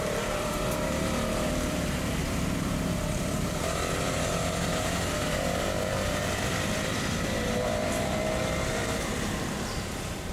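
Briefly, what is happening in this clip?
A motor engine running steadily.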